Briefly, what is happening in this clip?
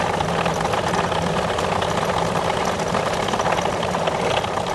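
John Deere 2720 compact tractor's three-cylinder diesel engine running close by with a steady clatter as the tractor pulls up to the front-mount broom.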